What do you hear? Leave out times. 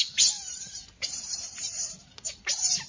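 Baby macaque crying.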